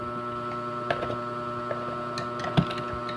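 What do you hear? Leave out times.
A steady electrical hum with a few faint clicks and taps.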